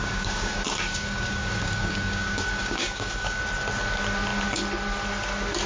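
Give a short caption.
A cardboard box being cut open with a snap-off utility knife and handled on a stone tabletop: scattered small clicks, taps and knocks of the blade and box.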